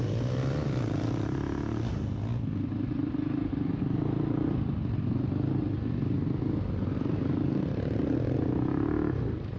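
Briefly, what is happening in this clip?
Small off-road motorbike engine running under throttle on a rough dirt trail, its pitch rising and falling as the rider works the throttle, with rattling from the bike over the rocks.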